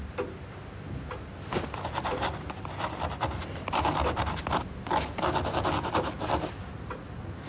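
Pen scratching on paper in short, irregular strokes, sparse at first and busier from about one and a half seconds in.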